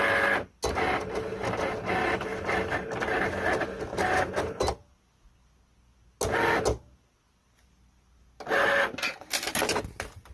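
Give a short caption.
Cricut cutting machine at work.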